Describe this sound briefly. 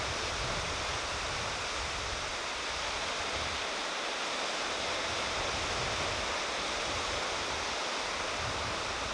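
Surf washing onto a rocky beach in a steady rush, with irregular low rumbles of wind on the microphone.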